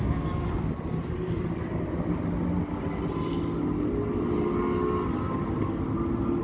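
Mazdaspeed Miata's engine idling steadily, a low rumble whose pitch wavers slightly.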